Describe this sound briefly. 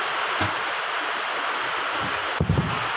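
Heavy rain falling steadily on a corrugated metal roof, a dense even hiss.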